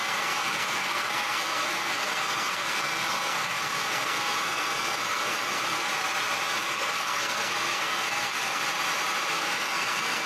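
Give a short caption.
Hand-held propane torch burning with a steady hiss, its flame heating the pine-pitch glue on a knife handle.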